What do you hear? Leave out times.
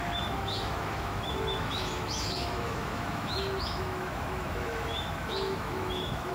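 A small songbird, smaller than a sparrow, calling from the tree canopy: a string of short high chirps at uneven intervals, with a strong voice for its size.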